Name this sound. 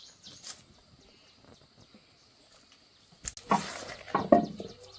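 machete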